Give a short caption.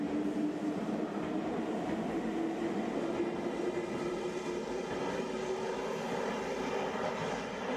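Meitetsu Panorama Super electric train pulling out of an underground station.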